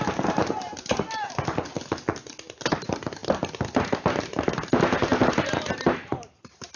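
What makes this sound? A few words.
paintball marker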